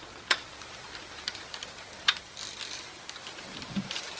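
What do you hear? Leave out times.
H0-scale model passenger coaches rolling along the track, their metal wheels clicking irregularly over rail joints and points above a faint rolling hiss.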